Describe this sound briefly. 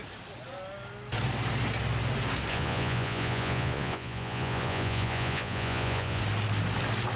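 A boat's engine hums steadily beneath rushing water and wind noise on the microphone.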